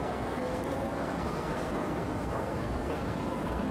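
Steady low rumbling background noise, with faint tones drifting in and out.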